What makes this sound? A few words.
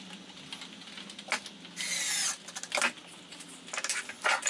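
cordless drill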